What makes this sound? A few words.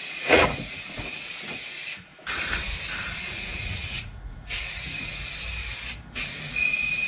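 spray can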